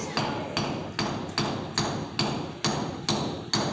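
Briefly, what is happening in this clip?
Hammer driving a nail into a plaster wall.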